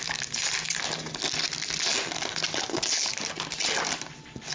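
Foil trading-card pack wrapper crinkling and crackling as it is handled and torn open by hand, the crackling easing off near the end.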